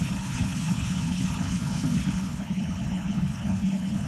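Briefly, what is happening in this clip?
Electric mash pump on a home-brewing rig running with a steady hum.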